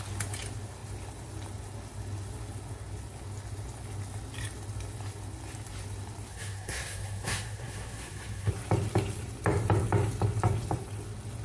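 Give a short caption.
Eggplant, tomato paste and egg frying in oil in a pan, sizzling softly.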